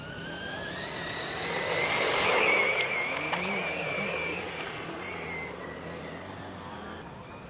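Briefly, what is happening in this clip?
Electric motor of a nitro-to-electric converted RC Formula One car whining under acceleration.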